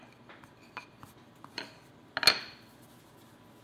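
A wooden rolling pin knocking and clacking against a wooden cutting board as dough is rolled and handled: five or six sharp knocks, the loudest about two and a half seconds in.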